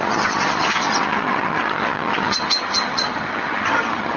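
Tortellini being tipped from a sieve into a saucepan of hot water on a portable induction hob, over a steady hiss. About two and a half seconds in come about five quick, light metallic clinks of utensil against pan.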